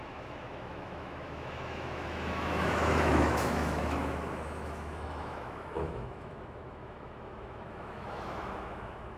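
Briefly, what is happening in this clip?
Heavy trucks running in traffic.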